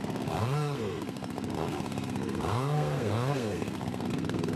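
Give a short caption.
Petrol chainsaw cutting into thick ice, its engine revving up and dropping back again and again as the bar bites into the cut.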